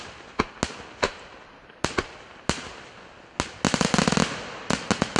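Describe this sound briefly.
Fireworks display.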